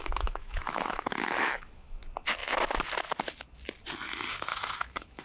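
Footsteps of boots crunching in crusted snow on a packed, tyre-rutted track, about five steps at a walking pace. Each step is a crackling crunch with sharp little snaps as the crust breaks.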